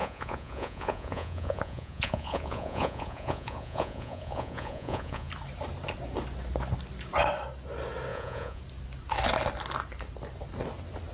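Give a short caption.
Crunchy bites into a crisp water apple (jambu air citra), with wet chewing between them, close on a lapel microphone.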